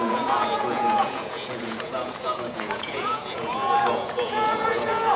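Several spectators' voices shouting and calling out encouragement over one another, some calls long and drawn out.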